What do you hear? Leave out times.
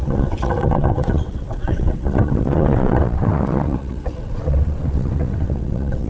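Wind buffeting the microphone.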